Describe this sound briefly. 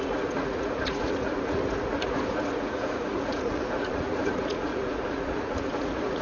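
Fingers mixing rice and curry on a steel plate, with scattered small soft clicks and squishes, over a steady background hum.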